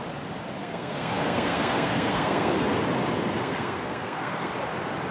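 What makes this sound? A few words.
sea waves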